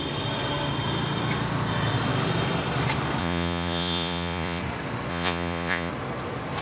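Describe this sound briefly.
Street traffic.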